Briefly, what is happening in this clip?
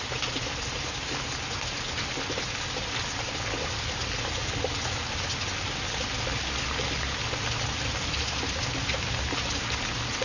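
Steady rain falling, an even hiss with scattered drip ticks, used as a continuous background bed.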